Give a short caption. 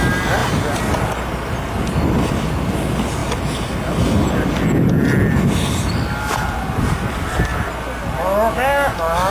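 Indistinct voices talking off-microphone over a steady low hum.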